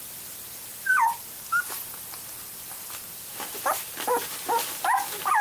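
Twelve-day-old Samoyed puppies squeaking and whimpering in short, high, sliding squeals. Two come about a second in, then a quicker run of about seven in the last two and a half seconds.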